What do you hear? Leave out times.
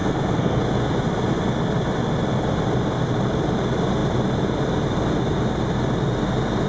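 Helicopter engine and rotor noise heard from inside the cabin in flight: a loud, steady drone with a low hum underneath.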